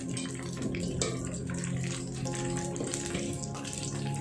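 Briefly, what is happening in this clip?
Half-fried chicken pakoda pieces sizzling and bubbling in hot oil in a kadai, with a few metal clinks and scrapes of a wire spider strainer as the pieces are lifted out after their first fry.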